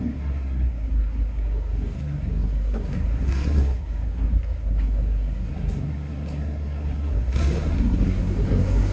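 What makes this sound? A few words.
bus engine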